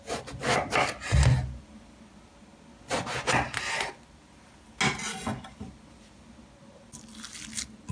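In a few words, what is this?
food preparation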